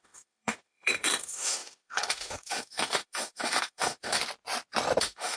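Pepper grinder twisted by hand over a plate of fish: a run of short, dry grinding clicks at roughly five a second, after a brief rattle a little over half a second in.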